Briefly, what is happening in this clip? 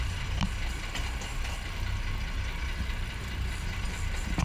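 Steady low rumble of a sport-fishing boat at sea, engine and wind on the deck.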